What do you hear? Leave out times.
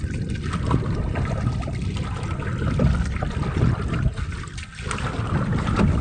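Water sloshing and trickling as a wooden paddle is drawn through it beside a small outrigger boat, in irregular surges.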